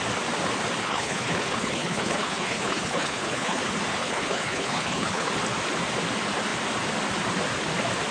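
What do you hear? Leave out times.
Flowing water rushing steadily, with a few faint clicks.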